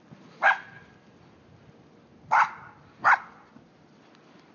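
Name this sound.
dog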